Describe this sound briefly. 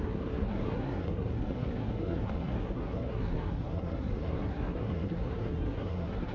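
Yamaha MT-07's 689 cc parallel-twin engine running at a steady cruise, mixed with a heavy rush of wind on the microphone.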